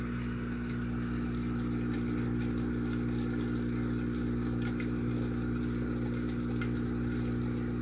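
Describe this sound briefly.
Aquarium pump humming steadily in a low, even drone, with the faint fizz and tick of bubbles in the tank water.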